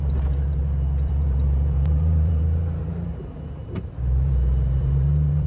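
Caterpillar diesel engine of a 2001 Freightliner Argosy cab-over semi truck pulling under acceleration. The engine note drops away briefly about three and a half seconds in, as at a gear change, then comes back and climbs again.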